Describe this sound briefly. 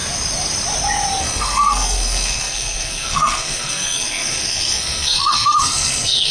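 Countryside ambience of several birds chirping and calling over a steady hiss.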